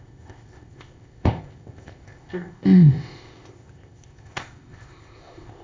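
A few sharp taps and clicks of cards being played on a table, with a short low vocal sound from a player, such as a grunt or hum, about three seconds in.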